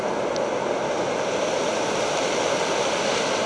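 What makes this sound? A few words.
storm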